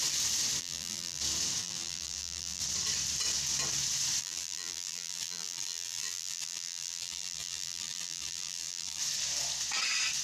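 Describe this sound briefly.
Onion, tomato and garlic frying in hot oil in a kadhai, a steady sizzle, with a spatula stirring and scraping the pan in small clicks.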